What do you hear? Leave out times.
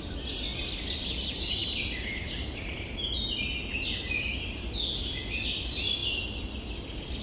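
Birdsong: many small birds chirping and singing in a dense, overlapping chorus over a steady low rumble of outdoor background noise.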